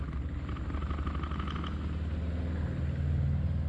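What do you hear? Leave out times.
Small wooden boat's engine running steadily as the boat travels under way.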